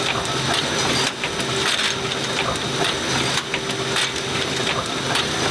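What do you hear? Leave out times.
Print-finishing machinery running: a steady hum with a held tone.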